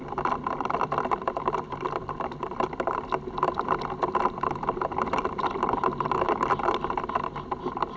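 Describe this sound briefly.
Rain pattering.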